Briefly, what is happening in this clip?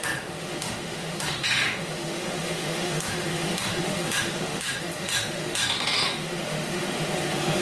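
Hand hammer striking red-hot round steel stock on an anvil, forging the flat jaw of a pair of tongs.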